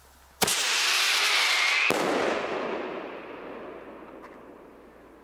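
ABA Rattlebang fire pot going off: a sharp launch bang about half a second in, a loud rattling whistle as the shell climbs, then a heavy report about a second and a half later that echoes away over the following seconds.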